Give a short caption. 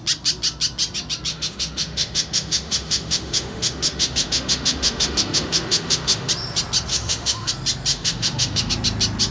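Little spiderhunter calling.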